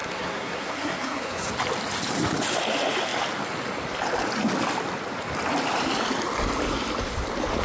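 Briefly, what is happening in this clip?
Shallow stream running over rocks, with splashes from wading and from a cast net being thrown into the water and dragged back. Wind gusts hit the microphone now and then.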